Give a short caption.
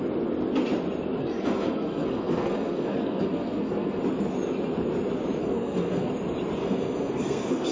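A Moscow Metro train running through a tunnel, heard from inside the car.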